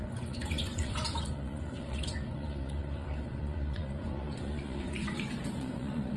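Bath water in a plastic baby tub lapping and trickling, with small drips and splashes; a hand stirs the water near the end.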